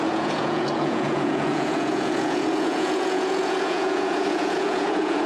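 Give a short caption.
Super truck race engines running hard as the trucks race around the oval: a loud, steady engine drone.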